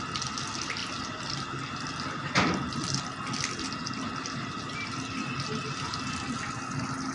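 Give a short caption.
Water running steadily, as from a tap.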